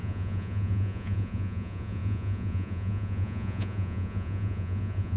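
A steady low hum, with a faint tick about three and a half seconds in.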